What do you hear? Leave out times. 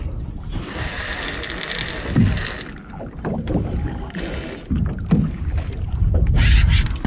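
Sounds aboard a small fishing boat at sea: repeated bursts of hissing noise over a low rumble.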